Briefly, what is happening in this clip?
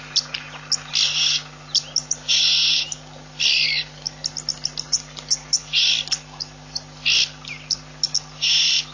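Wild birds calling: many short, high chirps and rapid trills in quick succession, over a steady low hum.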